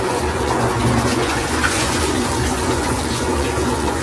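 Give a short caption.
Water running steadily from a tap into a bucket, over a steady low hum.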